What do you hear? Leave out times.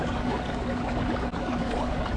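Water splashing and trickling along a kayak's hull as it moves.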